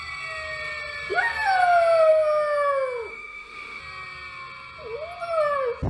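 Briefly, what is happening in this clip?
A puppy howling: about five drawn-out howls, each sliding down in pitch, over a steady held tone in the background.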